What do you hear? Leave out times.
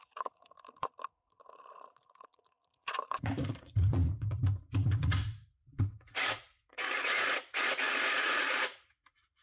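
Knocks, clunks and scrapes of a cordless jigsaw's plastic housing and metal gearbox parts being handled and fitted together during reassembly.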